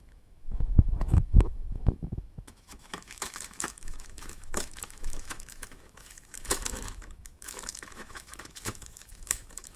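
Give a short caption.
Clear plastic packaging and paper leaflets crinkling and rustling as they are handled and pulled out of the tray, in irregular bursts.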